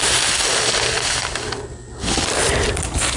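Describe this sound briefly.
An Oliso iron pushed back and forth over parchment paper on quilt fabric.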